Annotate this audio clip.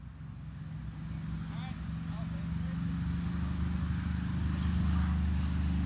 Sound effects > Vehicles
A Corsair passing by. Recorded at the Military Aviation Museum at Virginia Beach in Summer 2021.